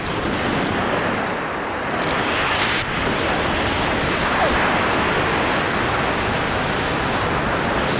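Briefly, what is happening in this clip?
Loud wind rushing over the onboard camera's microphone as the Cularis motor glider glides with its motor off.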